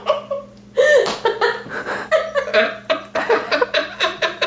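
A man laughing hard in repeated short bursts with quick breaths between, starting about a second in after a brief lull.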